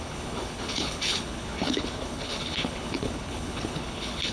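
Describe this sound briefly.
Scattered faint metallic clicks and crunching scrapes from a 1/4-18 NPT pipe tap cutting threads into a port in a power steering gearbox housing, irregular and uneven.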